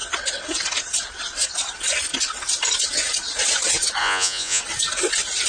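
A person chewing and smacking on a mouthful of steamed dumpling: an irregular run of short clicks and smacks.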